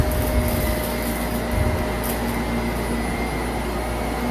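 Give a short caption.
Shark Navigator upright vacuum cleaner running as it is pushed back and forth over thick carpet, a tone in its motor sound coming and going with the strokes. Light crackles of grit are being sucked up out of the pile.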